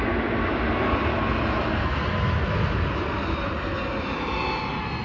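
Airbus A321neo's twin turbofan engines at takeoff thrust: a loud, steady jet roar with faint whining tones that slowly fall in pitch, easing a little near the end.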